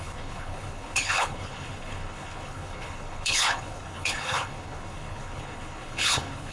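Metal spatula scraping around a wok as rice vermicelli is stir-fried with shredded pumpkin and cabbage: about five scrapes, singly and in pairs, over a low sizzle and a steady low hum.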